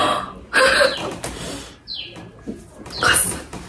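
A woman gasping and exhaling sharply in mock shock: three breathy bursts, one at the start, one about a second in and one near the end, with a short squeak between them.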